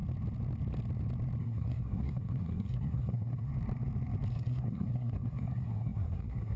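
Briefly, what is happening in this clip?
Steady, loud wind rumble on a GoPro camera's microphone on a bicycle moving at race speed in a bunch of road cyclists.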